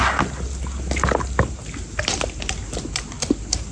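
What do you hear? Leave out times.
Hands handling whole marinated chickens in a plastic bowl: scattered soft wet squelches and small clicks as a chicken is lifted out of the marinade.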